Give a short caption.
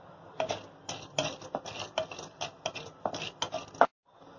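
Split chana dal dropped by hand into a metal kadai, the grains ticking on the pan.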